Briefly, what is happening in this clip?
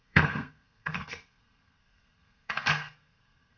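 A bowl and a knife being set down on a kitchen sink drainboard: three short knocks and clatters.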